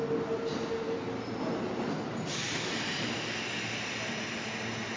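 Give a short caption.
Kintetsu 21000 series Urban Liner Plus electric train standing at the platform, its equipment humming steadily.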